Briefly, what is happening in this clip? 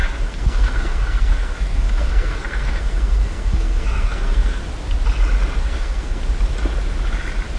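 Canoe paddle strokes: the blade dipping and pulling through calm lake water.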